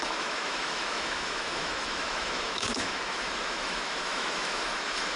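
Steady outdoor rushing noise with no clear source, broken by a sharp click about a quarter second in and a short cluster of knocks just before three seconds.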